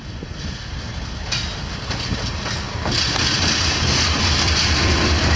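EL class diesel-electric locomotive passing slowly at close range, its diesel engine running with a steady low rumble. It grows louder about two and a half seconds in as the locomotive comes alongside.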